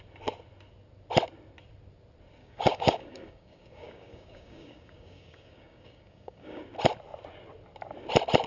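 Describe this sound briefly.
Airsoft gunfire.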